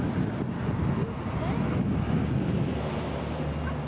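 Loud low rumble of motor traffic, steady for about three seconds and then easing a little near the end.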